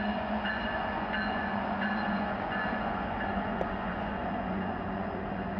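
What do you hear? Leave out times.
A double-stack container freight train passing close at speed, a loud steady rush of wheels on rail.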